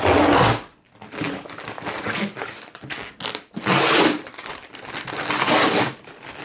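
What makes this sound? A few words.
plastic bag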